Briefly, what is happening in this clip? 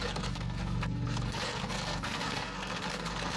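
Paper fast-food bag and its wrappers crinkling and rustling continuously as hands rummage through it.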